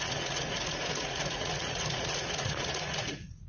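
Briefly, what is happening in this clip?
Sewing machine running steadily for hand-guided free-motion embroidery, the needle stitching rapidly through the hooped cloth.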